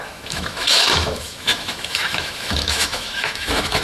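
Cardstock rustling and scraping as hands press and rub a panel down into the bottom of a paper box: one loud crinkle of card about a second in, then softer irregular rustles and light taps.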